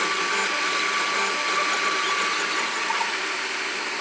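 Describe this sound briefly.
Ord Bot 3D printer running a print, its stepper motors moving the print head and bed: a steady mechanical hum with one constant whine and scattered small ticks.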